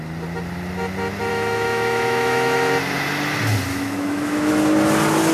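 Cars speeding along a road, the engine note rising steadily as they accelerate. A car horn sounds for about a second and a half in the middle, and near the end a car rushes close past with a swelling whoosh.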